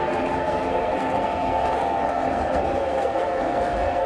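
O gauge model train running on the layout's metal track, a steady electric-motor whir with a constant humming tone.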